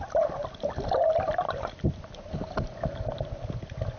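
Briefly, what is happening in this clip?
Muffled underwater sound picked up by a submerged camera: low rumbling water movement with many scattered clicks and knocks, with no speech.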